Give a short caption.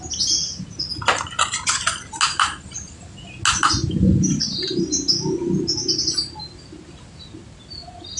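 Small birds chirping on and off in the background, in short high calls.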